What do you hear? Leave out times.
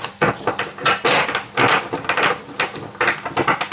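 Oracle cards being handled and shuffled over a wooden table: a run of irregular card clicks and soft knocks.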